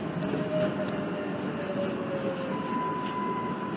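Subway train running, heard from inside the front car: a steady rumble with a motor whine that slowly falls in pitch and fades, then a steady higher tone that comes in about three seconds in, and a couple of sharp clicks.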